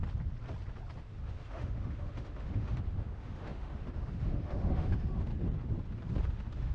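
Wind buffeting the microphone of a camera mounted on a fast-sailing catamaran, a heavy rumble mixed with water rushing and spraying off the hulls. A short pitched sound cuts through about four and a half seconds in.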